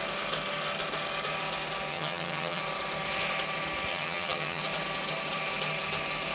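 1.5 HP (1.1 kW) three-phase induction motor running steadily at full speed across the line from a DOL starter: an even machine hum with several steady tones, on a normal 400 V supply.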